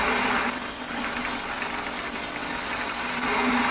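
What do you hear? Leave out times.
Wood lathe running with a steady motor hum while a parting tool cuts into the spinning wooden bowl blank, throwing shavings.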